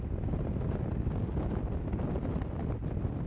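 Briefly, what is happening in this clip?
Steady rumbling wind buffeting a helmet-mounted camera's microphone on a BMW R1200GS Adventure motorcycle cruising at highway speed, with the bike running underneath the rush of air.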